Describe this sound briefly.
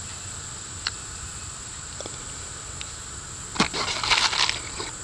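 Cartridges being taken from a cardboard box and pushed one by one into the cylinder of an H&R 926 break-action .22 LR revolver.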